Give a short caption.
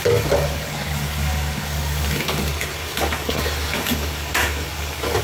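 Kitchen handling sounds.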